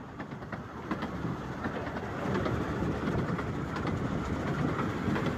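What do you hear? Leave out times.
A 15-inch-gauge narrow-gauge train running along the line: a steady rolling rumble with the wheels clicking over the rail joints.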